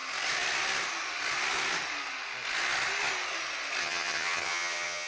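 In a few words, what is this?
demolition hammer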